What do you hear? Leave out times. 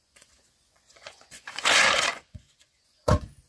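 Irregular sharp cracks and knocks of bamboo being worked with hand tools, some single and some in quick clusters.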